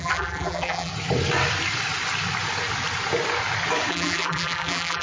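Boiled mutton scraped from a steel bowl with a wooden spoon into a wok of hot oil, onions and spice paste: a few scrapes and clicks, then a steady frying sizzle from about one and a half seconds in.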